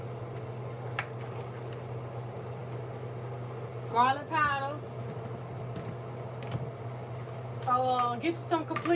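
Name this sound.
hum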